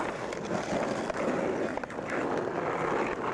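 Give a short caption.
Skateboard wheels rolling over rough asphalt, a steady gritty rolling noise, with sharp clacks now and then as the board pops and lands an ollie.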